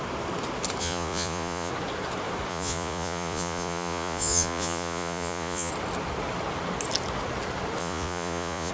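Metal fork clicking and scraping against a plate while picking up noodles: a handful of short, sharp clicks spread through, the loudest about halfway through, over a steady background hiss.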